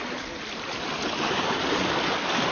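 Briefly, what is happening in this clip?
Small sea waves washing in over boulders and pebbles.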